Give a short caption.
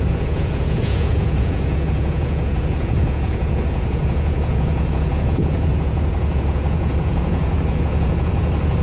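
Steady low outdoor rumble of strong sea wind on the microphone mixed with engine noise.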